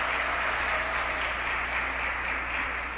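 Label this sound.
applause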